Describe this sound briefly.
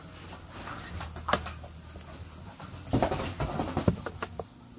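A dog and a rooster scuffling: paws and claws scrabbling on a leather couch, with sharp knocks in irregular bursts.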